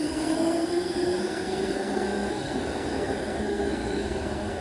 Sound effects > Vehicles
tram sunny 02
motor, sunny, tram